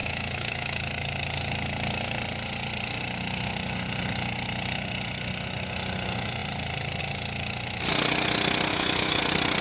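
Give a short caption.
Motorized rice thresher running steadily.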